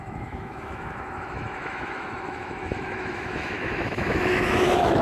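A vehicle passing close by, its noise swelling to a peak about four and a half seconds in, then dropping off sharply.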